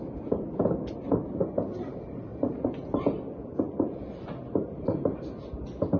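Fireworks salute heard from a distance: an irregular series of dull bangs and pops, several a second.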